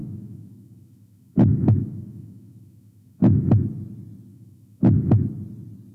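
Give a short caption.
Deep single thuds like a slowed heartbeat, each one dying away slowly.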